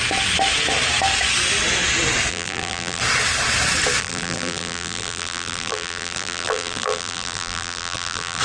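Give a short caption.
Pork sizzling on a hot grill.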